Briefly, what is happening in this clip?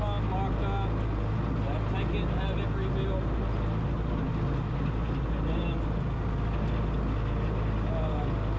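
Belarus 825 tractor's non-turbo diesel engine running steadily, heard from inside the cab.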